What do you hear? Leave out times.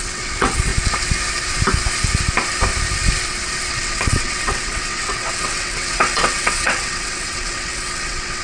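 Food sizzling in hot oil in a stainless steel pot as a wooden spoon stirs it, with a run of light knocks and scrapes of the spoon against the pot.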